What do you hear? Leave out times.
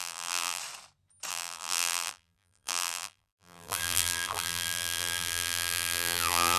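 Short bursts of clicking and rattling from the plastic chassis and tools being handled, separated by brief silences.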